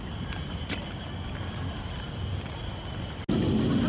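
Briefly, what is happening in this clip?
A steady low outdoor rumble.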